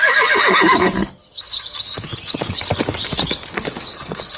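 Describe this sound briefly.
A run of toy-vehicle and horse sounds: engine-like revving that glides up and down.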